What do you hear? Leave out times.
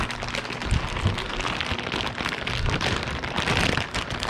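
Plastic packaging crinkling and rustling as the replacement dishwasher detergent dispenser is unwrapped and handled.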